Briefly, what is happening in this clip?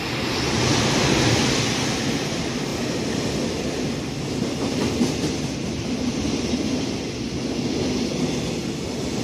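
ED76 electric locomotive hauling a freight train through without stopping.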